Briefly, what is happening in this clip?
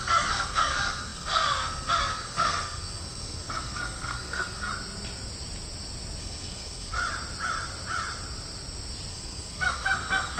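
Crows cawing: several bouts of short caws in quick runs.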